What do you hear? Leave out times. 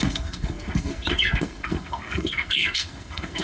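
Birds chirping in short calls a few times, with scattered light clicks and rustling.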